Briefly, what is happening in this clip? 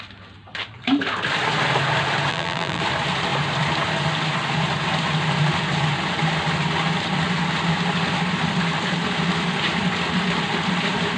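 Water running steadily from a tap or hose into a container, with a low hum under the rush.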